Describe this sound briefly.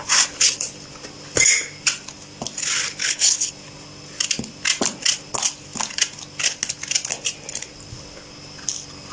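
Knife cutting a peeled eggplant held in the hand into cubes: a long run of short crisp cuts and sharp clicks of the blade, the pieces dropping into a bowl of salted water.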